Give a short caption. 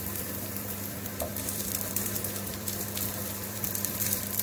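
Moong dal dosa batter sizzling in oil on a hot pan, a steady fine crackle, over a steady low hum.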